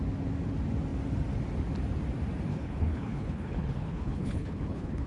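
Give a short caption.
City street traffic: a steady rumble of road vehicles.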